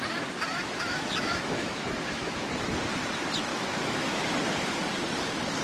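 Ocean surf rushing steadily, with some wind noise. A few short high chirps sound within the first second and a half, and once more about three and a half seconds in.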